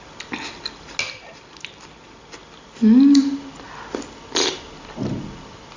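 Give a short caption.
Metal spoon clinking against a glass bowl of borscht in scattered short clicks, with soft eating sounds between spoonfuls.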